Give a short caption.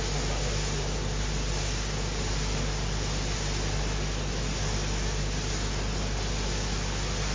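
Industrial optical polymer sorter running on washed PET flakes.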